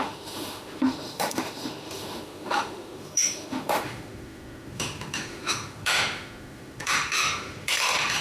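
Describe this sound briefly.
Metal spoon knocking, clinking and scraping against a glass mixing bowl as thick cream-cheese filling is stirred and scooped out.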